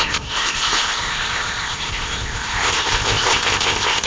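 A chorus of many overlapping animal calls that thickens and grows louder over the second half. A few short high chirps and one sharp click come right at the start.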